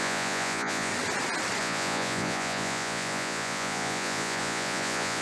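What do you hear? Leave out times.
Muddy flash floodwater rushing down a street in a steady, loud torrent, carrying vehicles along, with heavy rain falling.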